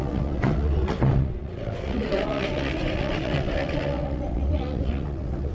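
Restaurant dining-room background: indistinct voices and a steady clatter. There are two sharp knocks in the first second and a half, the second one the loudest.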